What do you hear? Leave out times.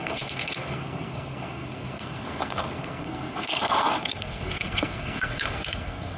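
A steel screwdriver scraping and clicking against the metal end housing of an old table-fan motor around its bearing seat, in irregular sharp ticks and scrapes.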